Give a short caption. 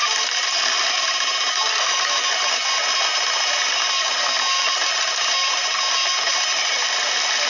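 Laser engraver at work: a steady mechanical whine in several pitches from its stepper-driven head over an even hiss.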